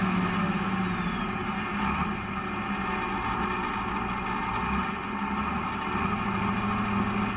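Light pro pulling tractor's diesel engine coming off full throttle at the end of a pull: its pitch drops sharply within a fraction of a second, then it runs at low speed while a high whine winds down over about two seconds.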